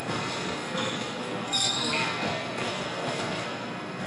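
A basketball bouncing on a hardwood gym floor, with a few short, high sneaker squeaks about a second or two in, all echoing in a large gymnasium.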